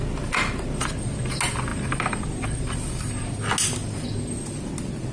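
Four sharp plastic clicks from handling a Winner YX-360TRE-B analog multimeter as a test lead's plug is pushed into its jacks, the first the loudest.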